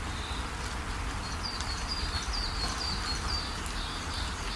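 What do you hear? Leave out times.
Steady rain falling, with a low steady rumble underneath. Bursts of rapid, high chirping come and go several times through it.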